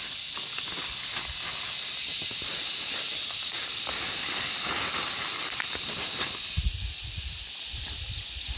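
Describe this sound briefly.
Steady high-pitched outdoor hiss that shifts level abruptly a few times.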